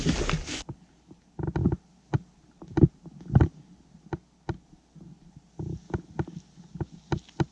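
Dry grass brushing loudly against clothing and gear as a person pushes through tall grass, stopping abruptly about half a second in. Then quieter, irregular soft thumps and knocks of footfalls on grassy tundra.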